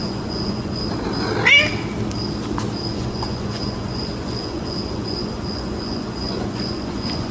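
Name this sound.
cat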